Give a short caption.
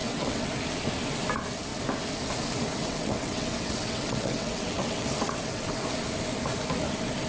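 Broccoli and snow peas sizzling in hot oil in a frying pan, the sizzle starting as they go in, while a wooden spatula stirs them with occasional light taps and scrapes against the pan.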